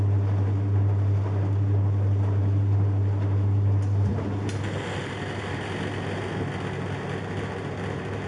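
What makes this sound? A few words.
washing machine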